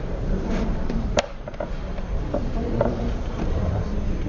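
Locking floor planks knocking and clicking against each other and the floor as a plank is laid and pressed into the row by hand: a few separate wooden knocks, the sharpest about one and a half seconds in.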